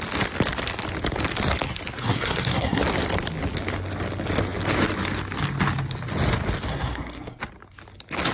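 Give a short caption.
Plastic poly mailer bag crinkling and rustling as it is handled and rummaged through.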